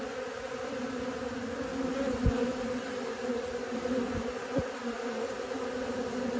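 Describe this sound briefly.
Honeybees buzzing in a steady hum at the hive entrance, many crawling and some flying. A few brief knocks break in.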